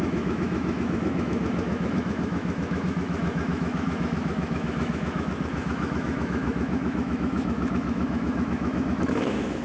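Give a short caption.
2006 Suzuki Boulevard M50's 805 cc V-twin idling steadily.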